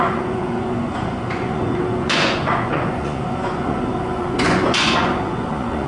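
Elevator car travelling up its hoistway, heard from the car roof: a steady running hum with two sharp clacks about two and a half seconds apart.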